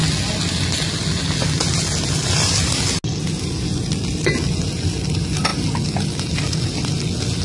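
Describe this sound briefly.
Beef steaks sizzling as they sear in their fat on a flat steel teppan griddle. The sizzle runs steadily.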